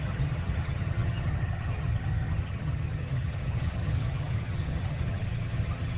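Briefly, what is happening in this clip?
Diesel engine of a Mitsubishi BD2G bulldozer running steadily as it works.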